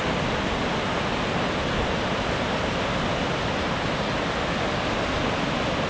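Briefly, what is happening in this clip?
Pacific surf breaking on the rocks and beach below sea cliffs.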